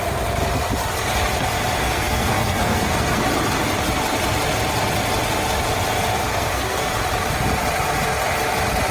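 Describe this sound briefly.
A car engine idling steadily, a constant hum and low rumble.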